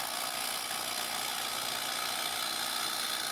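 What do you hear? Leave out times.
Milling machine end mill cutting a plastic block: a steady hiss of cutting over the spindle's whine.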